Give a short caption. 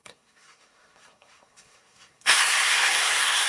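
Handheld McCulloch steam cleaner hissing as steam is released through its cloth-wrapped nozzle onto an old vinyl decal to soften it for peeling.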